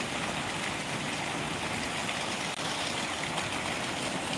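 Steady rushing noise of a muddy river in flood, under heavy rain.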